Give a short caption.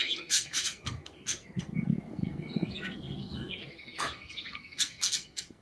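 Pet budgerigars chirping and chattering in bursts, broken by sharp clicks.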